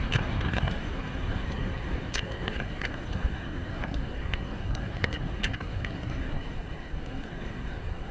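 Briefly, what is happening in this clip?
Scooter ride heard from the handlebars of a Honda scooter.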